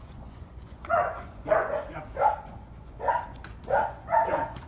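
A young shepherd-type dog barking repeatedly, about eight sharp barks roughly half a second apart, starting about a second in. It is demand barking for the rubber Kong ball toy the handler is holding.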